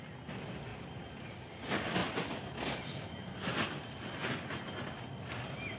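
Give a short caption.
Steady, high-pitched chorus of insects in the waterside vegetation.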